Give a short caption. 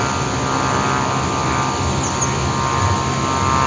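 Steady rural outdoor ambience: an even background hiss over a constant low hum, with faint insect sounds and a few short high chirps here and there.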